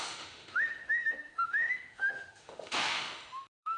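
A person whistling a short tune: a run of quick notes, each sliding up into a held pitch. A loud burst of hiss cuts across about three seconds in, and the sound drops out completely for a moment near the end.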